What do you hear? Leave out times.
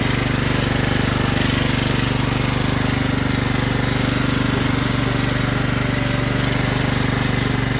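Riding lawn mower engine running at a steady, unchanging speed.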